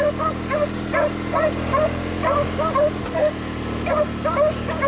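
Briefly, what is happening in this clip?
Two beagles baying on a rabbit's scent.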